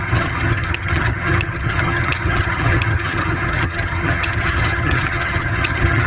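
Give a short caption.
Steady low wind rumble and road noise on the microphone of a seat-post-mounted GoPro Hero 2 on a moving bicycle, with many small ticks running through it.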